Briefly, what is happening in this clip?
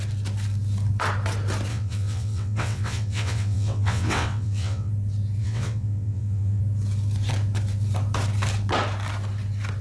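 Tarot cards being shuffled and handled off-camera: irregular soft riffles, flicks and taps, a few sharper clicks standing out, over a steady low electrical hum.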